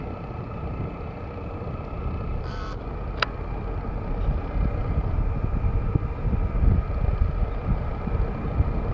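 Boeing 747-8F's four GEnx turbofan engines in flight: a steady low rumble with a faint even whine above it. A single sharp click comes about a third of the way in.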